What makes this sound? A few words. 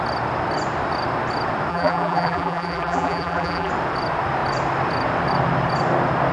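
freight train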